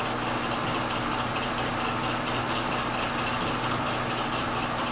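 Victor metal lathe running steadily at low speed, a constant hum with a faint, even ticking from the turning four-jaw chuck and spindle.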